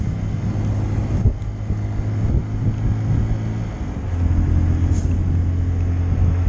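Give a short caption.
Honda CRF150L's single-cylinder four-stroke engine pulling the bike along.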